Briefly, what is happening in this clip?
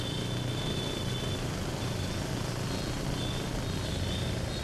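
Motorcycle running at a steady cruise, its engine drone mixed with wind and road noise as it rides. A thin high whine comes and goes over it.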